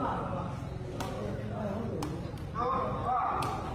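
People's voices calling out during a sepak takraw rally, loudest shortly before the end, with three sharp knocks of the takraw ball being kicked about a second apart.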